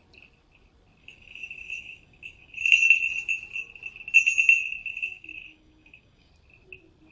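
Falconry bell on a red-tailed hawk jingling, loudest twice, around three and around four seconds in, as the hawk flaps its wings on the hand, then dying down to a faint tinkle.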